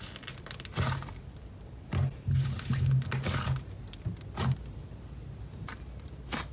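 Pink butter slime, a glue slime mixed with clay, being pressed, gathered and stretched by hand on a desk: a handful of sharp clicks a second or two apart, with soft crackling and tearing as it pulls.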